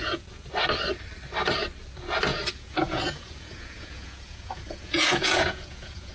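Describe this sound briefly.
Kitchen knife dicing raw potato on a plastic cutting board.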